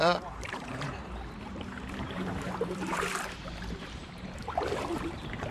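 Kayak paddling on calm water: paddle blades splashing and dripping, with a faint low steady hum. A person's voice is heard briefly at the very start.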